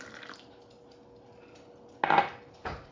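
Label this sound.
pouring coffee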